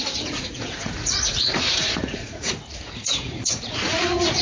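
Beetal goat kids being handled and shuffled about on a brick-and-dirt yard: soft scuffling with a few sharp clicks, and one brief low call about four seconds in.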